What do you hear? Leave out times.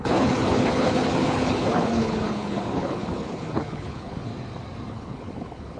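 Machinery running on an airfield flight line.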